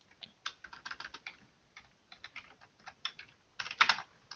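Typing on a computer keyboard: a run of quick, faint key clicks that starts about half a second in, with a denser, louder flurry near the end.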